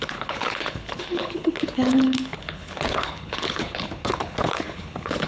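Crinkling and rustling of candy packaging and gift items, with irregular light clicks and knocks, as boxed chocolates and other gifts are packed into a woven basket.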